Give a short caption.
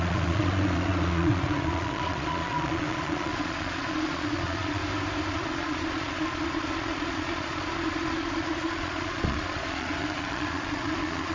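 2010 Dodge Ram's 5.7L Hemi V8, fitted with a cold air intake, running on a chassis dyno.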